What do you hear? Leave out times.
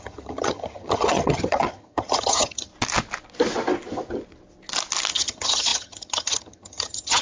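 Plastic wrap and cardboard of a box of Upper Deck Allure hockey cards crackling and tearing as it is ripped open.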